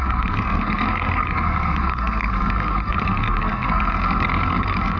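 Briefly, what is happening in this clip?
Four-wheeler (ATV) engine running steadily under way, heard from on board the moving machine.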